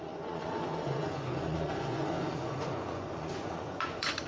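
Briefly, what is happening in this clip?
Steel tools and rod clanking a few times.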